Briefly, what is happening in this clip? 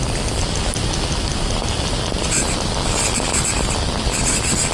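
Candle crackling: small irregular clicks and pops over a soft steady hiss.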